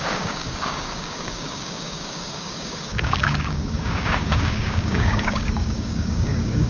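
Water splashing and sloshing close by, starting about three seconds in, with a few sharp knocks among it, over a steady background hiss.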